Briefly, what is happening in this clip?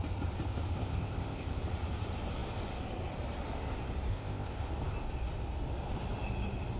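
Double-stack intermodal freight train passing close by.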